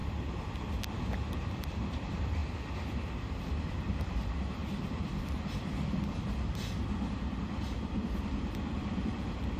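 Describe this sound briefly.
Passenger train running along the track.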